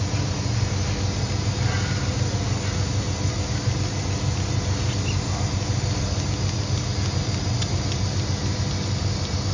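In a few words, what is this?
rooster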